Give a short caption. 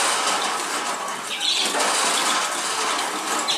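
Light rustling and crackling of sunflower seeds being shelled to feed a tame Eurasian siskin.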